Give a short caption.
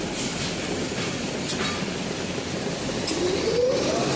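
XY-TQ-A-G toilet paper and kitchen towel paper machine running with a steady mechanical whir.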